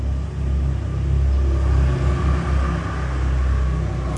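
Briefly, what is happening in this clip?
A motor vehicle passing by.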